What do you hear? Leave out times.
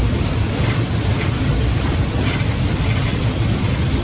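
Steady low rumble of a steam-hauled excursion train rolling along the track, heard from aboard, with a few faint clicks.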